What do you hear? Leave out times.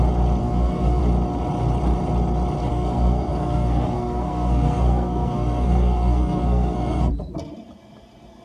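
GE dishwasher running mid-cycle.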